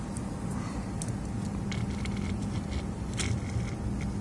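Soldering iron worked over the flux-covered pads where the PS4 Slim's southbridge chip was removed, cleaning them. A few faint ticks and crackles sound over a steady low electrical hum.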